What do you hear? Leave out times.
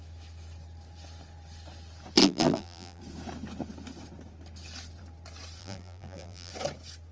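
Irregular bouts of scraping and rough rubbing against a hard surface.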